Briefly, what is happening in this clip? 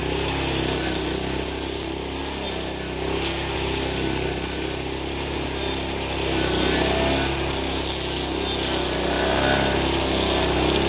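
Homemade stump grinder powered by a Honda GX390 single-cylinder four-stroke engine, running steadily under load as its Blueshark M1 cutting wheel grinds into a stump. The engine note runs under a steady hiss of wood being chewed and chips thrown.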